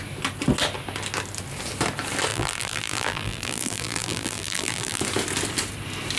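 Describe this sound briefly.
Clear plastic shrink-wrap being torn open and pulled off a cardboard box, crinkling and crackling irregularly.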